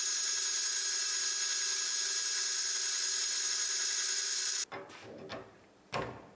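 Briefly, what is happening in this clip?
Matsson Zetterlund VF600 milling machine cutting cast iron with a large spiral-fluted milling cutter: a steady whine with a high hiss.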